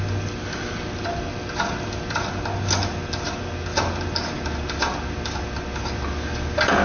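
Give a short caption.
Scattered light clicks and taps of a screwdriver and small metal parts as overload heater elements are fitted and screwed into a magnetic starter's overload relay.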